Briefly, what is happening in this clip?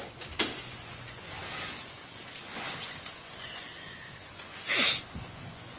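Meeting-room handling noise: scattered small clicks and knocks.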